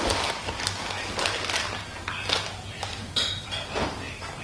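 Crinkling of a plastic chip bag being handled, in many short irregular crackles, with footsteps on stairs and floor.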